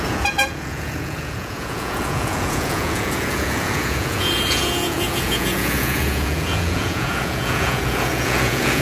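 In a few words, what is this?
tractor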